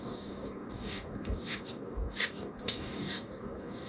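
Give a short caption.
Scissor blades slicing into a packed block of kinetic sand.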